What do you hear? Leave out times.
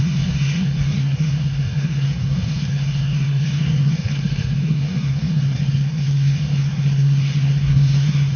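Engine of a small canal tour boat running steadily under way, a constant low drone.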